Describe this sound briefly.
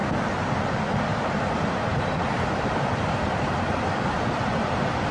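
Tsunami floodwater rushing along a street and between buildings, heard as a loud, steady rush of water.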